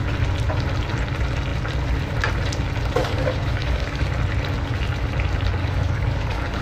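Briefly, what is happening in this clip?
Grouper-head and petchay soup boiling hard in a steel pot: steady bubbling and spitting over a low rumble.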